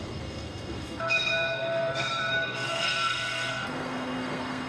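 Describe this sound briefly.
Low rumble of a passenger train coach running.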